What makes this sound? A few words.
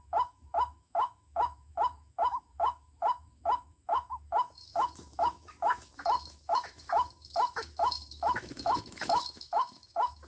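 waterhen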